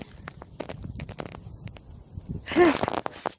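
Dry straw stubble crackling and crunching as it is disturbed, a run of small sharp crackles. About two and a half seconds in comes a short, loud vocal sound from the person.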